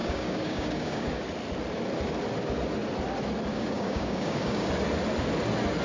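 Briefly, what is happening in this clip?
Many small two-stroke moped engines running at once, making a dense, steady rattling din.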